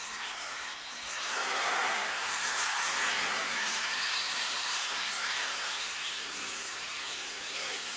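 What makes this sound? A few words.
forest ambience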